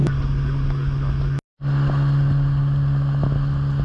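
Outboard motor of a pirogue running at a steady cruising speed, a constant hum at one pitch. The sound cuts out completely for a moment about one and a half seconds in, then returns unchanged.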